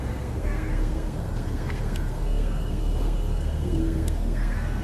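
Crows cawing faintly several times against a steady low background rumble.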